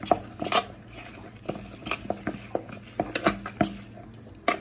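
Gram-flour batter and grated paneer being mixed by hand in an aluminium pot, with irregular clinks and knocks, several a second, as the hand and bangles strike the metal sides and rim.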